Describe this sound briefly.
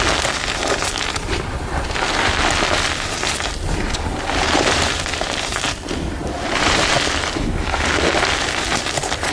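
Clumps of green-dyed reformed gym chalk crushed and crumbled between bare hands over loose powder.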